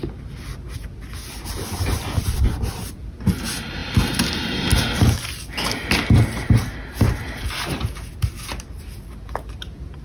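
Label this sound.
stickers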